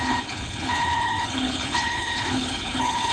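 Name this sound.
train horn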